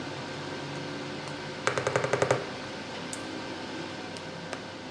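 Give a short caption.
A utensil knocking against a glass mixing bowl.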